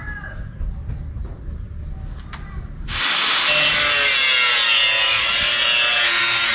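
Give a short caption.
Chickens and roosters calling over one another in a loud, dense chorus of crowing and clucking.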